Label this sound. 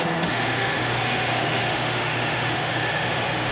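electrical hum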